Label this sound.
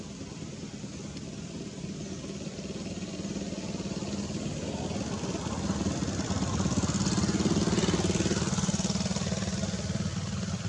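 motor vehicle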